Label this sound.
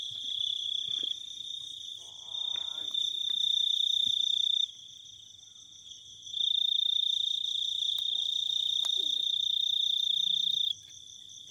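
cricket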